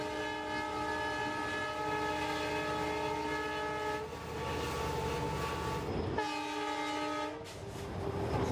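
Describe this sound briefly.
Diesel locomotive under way, its running noise steady.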